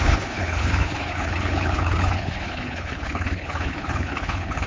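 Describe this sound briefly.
Swaraj 735 FE tractor's three-cylinder diesel engine running as the tractor drives slowly along a dirt track.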